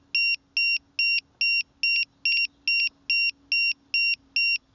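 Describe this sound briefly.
A 250-size FPV quadcopter's motors whine down to a stop just after it hits the ground.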